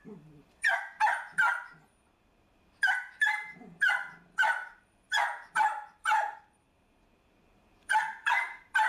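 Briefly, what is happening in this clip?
Dog barking in quick runs of sharp barks, several runs with short pauses between them. The dog is barking in reaction to the sound of fireworks.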